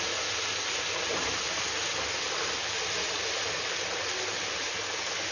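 Chicken pieces and tomato masala sizzling steadily in a tawa, a flat griddle pan.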